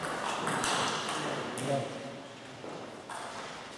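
Table tennis ball clicking off bats and table as a doubles rally ends, with a sudden loud shout or cheer from the players right at the start that dies away over the next couple of seconds.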